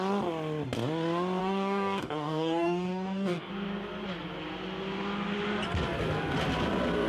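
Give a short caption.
Skoda Fabia WRC rally cars' turbocharged four-cylinder engines revving hard, the pitch climbing and dropping repeatedly through gear changes as the cars accelerate and brake through the corners.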